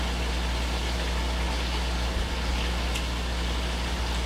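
A steady low hum under an even hiss, with a faint tick or two in the middle.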